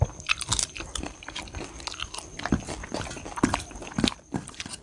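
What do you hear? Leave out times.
Close-miked chewing and crunching of rice, curry and papad, with many small crackles and clicks. Fingers mix and scoop rice on a steel plate, with a few louder rustling swells.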